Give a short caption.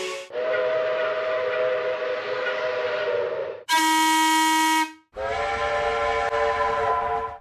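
A run of about fourteen different steam locomotive whistle blasts, spliced one after another with abrupt cuts.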